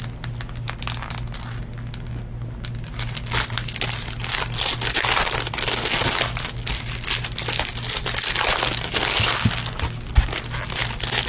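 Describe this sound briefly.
Foil trading-card pack wrappers crinkling in the hands in irregular bursts as packs are opened.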